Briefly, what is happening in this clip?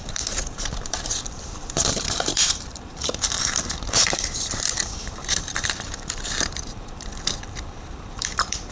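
Crinkly plastic wrapping of a toy surprise egg being handled and crumpled by hand, in irregular crackling rustles with a few sharp clicks.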